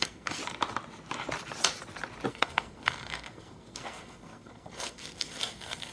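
Plastic toy packaging being crinkled and torn open by hand: a run of irregular crackles and rustles as the pack is worked open with some difficulty.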